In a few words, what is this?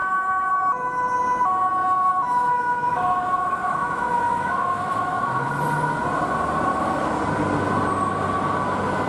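ambulance siren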